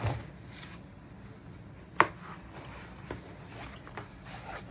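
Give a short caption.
Handling noise as a cloth tote bag is rustled and a paper watercolour pad is drawn out of it.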